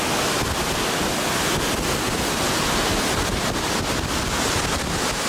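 Ocean waves washing, a steady rushing noise that starts to fade right at the end.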